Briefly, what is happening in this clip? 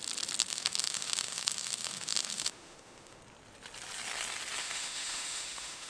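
Sausages sizzling and crackling as they fry in oil in a camping frying pan over a gas canister stove. The sizzle starts suddenly as the first sausage goes into the hot pan and grows louder in steps as more are added.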